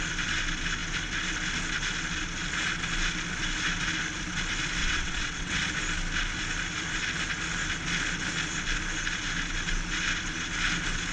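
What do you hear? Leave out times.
Steady road noise of a car cruising at highway speed: tyre hum and rushing wind, unbroken throughout.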